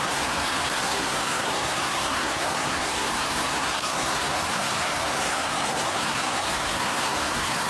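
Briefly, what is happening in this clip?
Small fountain jets splashing steadily into a shallow pool, a continuous rain-like patter of falling water.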